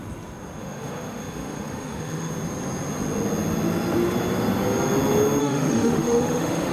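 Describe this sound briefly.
Bernese Oberland Railway electric train pulling away: a rising whine from the traction motors as it picks up speed.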